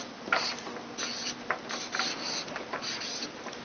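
Marker pen writing on a flipchart: a faint run of short scratchy strokes.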